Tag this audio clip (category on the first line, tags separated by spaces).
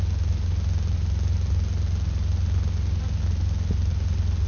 Sound effects > Animals
Mildura moth Rainmoth